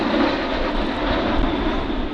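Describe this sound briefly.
Aero L-39 Albatros jets in flight, a loud, steady rush of jet engine noise.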